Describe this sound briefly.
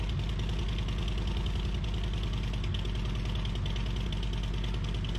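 Harley-Davidson Road Glide's Milwaukee-Eight 114 V-twin breathing through new Rinehart 4.5-inch slip-on mufflers.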